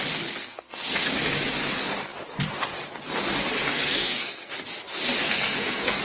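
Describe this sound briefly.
Paint roller on an extension pole rolling wet paint onto a wall.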